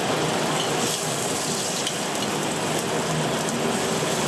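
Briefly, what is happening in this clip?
Food frying on a hot griddle, the oil sizzling steadily, with a few sharp clinks of metal utensils.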